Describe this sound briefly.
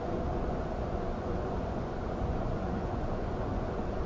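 Dark ambient drone: a steady deep rumble under several held, layered tones, with no beat and no change.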